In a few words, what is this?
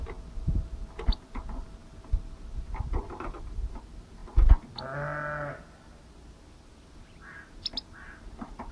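livestock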